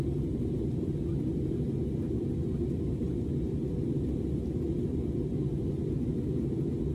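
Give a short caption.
Jet airliner cabin noise in flight: a steady, deep rumble of the engines and the airflow, heard from a window seat over the wing.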